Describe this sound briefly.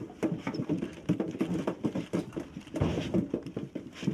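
A pack of African wild dogs eating dry dog biscuits from a metal feeding tray: a busy, continuous crunching and clattering of many mouths at once, with low, rough dog growls among them.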